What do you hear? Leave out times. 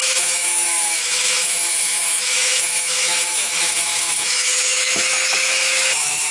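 Angle grinder running at speed with a steady whine, its cut-off disc grinding through the metal jaw of a jumper-cable clamp with a continuous rasping hiss.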